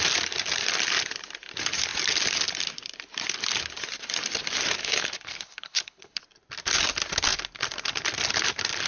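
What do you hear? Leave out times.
Paper being crumpled and crinkled by hand.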